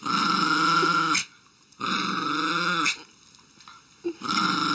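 Small dog growling in long, drawn-out grumbles: three in a row, each about a second long with a slight drop in pitch at the end, the third starting near the end.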